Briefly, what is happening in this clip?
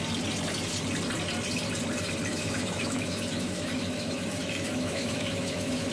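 Aquaponics system running: steady rush of circulating water with the low hum of its pump.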